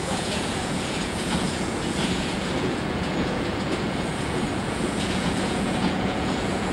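InterCity passenger coaches rolling slowly along the platform road, a steady rumble of wheels on rail with a few irregular clicks over the track.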